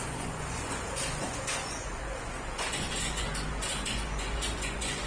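Light clicks and knocks of wood and metal being handled at a sliding-table saw as a workpiece is set up. There is one sharper knock about a second in, then a quick run of small clicks.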